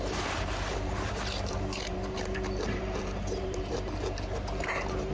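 Japanese macaque biting and chewing a green vegetable pod close by: crisp crunching and clicking bites, with a few louder crunches. A steady low hum runs behind and stops near the end.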